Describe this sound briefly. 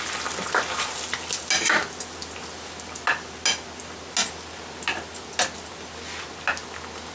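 Chicken sizzling in a pan as annatto water is poured in.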